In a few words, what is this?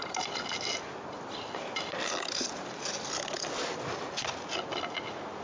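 stick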